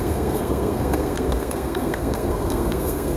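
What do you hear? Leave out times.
Hands working soil and handling small plastic plant pots while transplanting seedlings.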